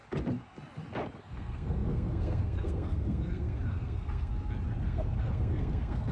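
A few sharp bangs in the first second or so, then a loud, steady, low rumble that holds to the end.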